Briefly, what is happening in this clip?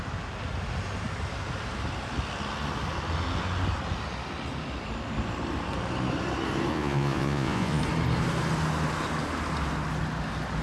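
Road traffic and wind buffeting a phone microphone while riding a bicycle along a path.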